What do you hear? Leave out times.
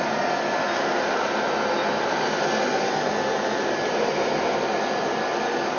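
ILIFE V50 robot vacuum running steadily across a carpet, its suction fan and brushes making an even hum while it picks up scattered buckwheat, with a few faint ticks.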